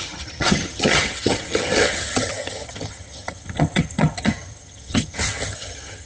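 Soft shuffling and movement noise, then a handful of short, sharp clicks and knocks about four to five seconds in.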